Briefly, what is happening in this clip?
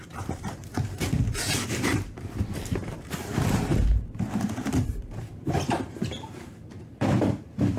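A cardboard case of trading-card boxes being opened and its shrink-wrapped boxes lifted out and set down on a table: tearing and scraping cardboard, crinkling plastic wrap and the knocks of boxes put down.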